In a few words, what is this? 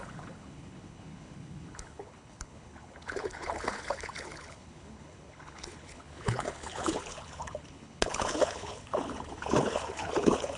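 fish splashing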